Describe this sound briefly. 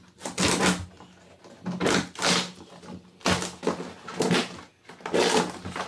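Sheet linoleum being ripped up from a hardwood floor it was glued to.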